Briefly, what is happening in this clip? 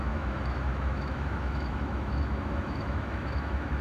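Diesel-electric locomotive approaching slowly.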